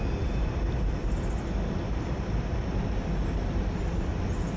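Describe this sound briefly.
Wind buffeting an action-camera microphone.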